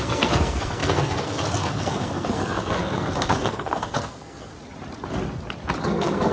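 Vehicle running, with scattered knocks and clatter; the noise eases about four and a half seconds in and rises again near the end.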